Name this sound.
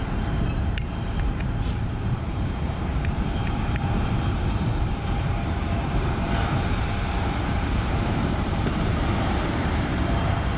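jet engine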